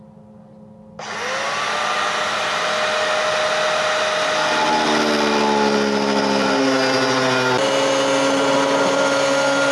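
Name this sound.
angle grinder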